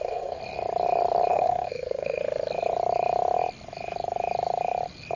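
Male western leopard toads calling in chorus at a breeding pond: deep, low, snore-like calls of about a second each, one after another, some overlapping. These are mating calls to attract females.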